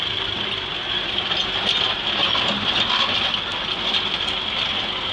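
Fordson Major tractor with Roadless half-tracks running at idle under pulling load, its steel tracks clanking and rattling over the drive wheels. The clatter grows louder in the middle. It is held to an idle because more throttle just spins the tracks.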